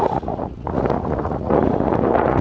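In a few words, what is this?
wind noise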